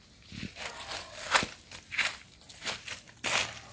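Footsteps through dry fallen leaves and undergrowth: a run of about six or seven uneven steps, some louder than others.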